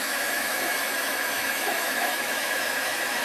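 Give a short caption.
Scattered clicks and metal knocks from pliers working on brass heating-distributor fittings.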